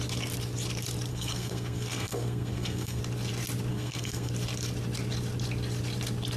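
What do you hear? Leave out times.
Siamese cat chewing and tearing at the leaves of a flower bouquet.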